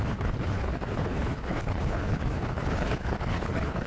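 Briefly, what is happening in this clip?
Steady wind buffeting and rumble on the microphone of a handlebar camera on a Suzuki Burgman Street 125 scooter cruising at about 87 km/h.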